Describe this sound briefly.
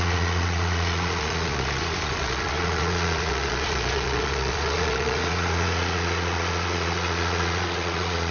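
Heavy diesel engine of earthmoving machinery working, with a deep steady hum whose pitch sinks and rises as the load changes.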